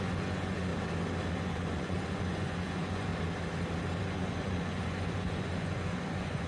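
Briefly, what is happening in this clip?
Kubota DR472 four-row, 72-horsepower combine harvester running steadily, a constant engine drone under a broad mechanical whir.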